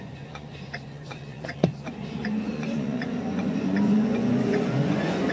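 2011 Ford F-550's 6.7-litre Power Stroke turbodiesel V8 idling with a faint regular ticking, then a sharp click about one and a half seconds in and the engine revs up. Over the revs the turbo's whine climbs steadily in pitch. The turbo has a chunk out of one of its fins, which the owner takes for a turbo getting ready to blow up.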